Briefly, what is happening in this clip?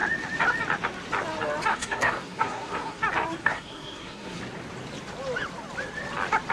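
African penguins calling, a run of loud pitched brays in two bouts with a short lull in between.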